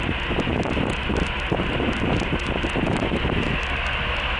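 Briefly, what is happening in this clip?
Wind buffeting the microphone on a ferry's open deck in irregular gusts.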